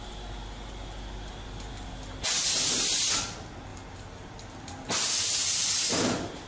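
Two sudden, loud hissing blasts from a pressurised jet. Each lasts about a second, the second slightly longer, and each starts abruptly and tails off. Both sit over a faint steady hum.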